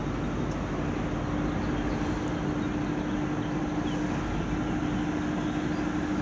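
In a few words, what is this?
vehicle traffic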